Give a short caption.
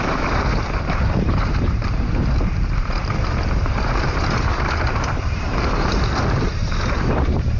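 Mountain bike riding fast down a dirt trail: wind rushing over an action camera's microphone, with the tyres rumbling and the bike rattling over the rough ground.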